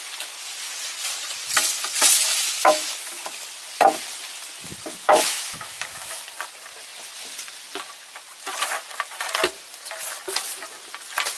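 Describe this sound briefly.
Vine being pulled and wrapped around wooden poles to lash them together, a rustling, scraping sound with many irregular small clicks.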